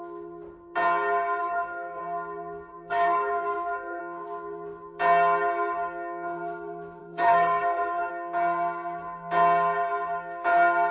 essen, old catholic church, bells
and the next one.
those bells are not iron, which is rare to find in Germany.
Projekt - Klangpromenade Essen - topographic field recordings and social ambiences